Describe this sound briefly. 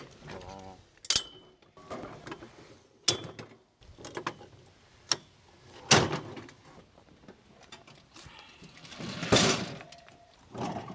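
Metal clicks, clanks and rattles of a Camp Chef portable pellet grill's folding leg stand being unfolded and locked upright.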